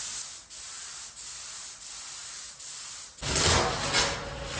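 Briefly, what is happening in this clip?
Paint being sprayed onto a wall.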